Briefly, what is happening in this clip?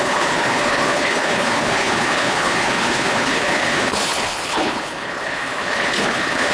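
A 10 kW A&G radio-frequency bar welder running with a steady airy hiss.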